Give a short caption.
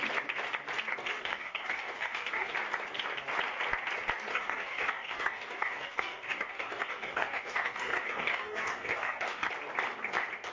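A roomful of people applauding.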